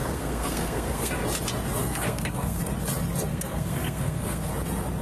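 Diesel locomotive engine idling with a steady low hum, with scattered light clicks and rustles over it.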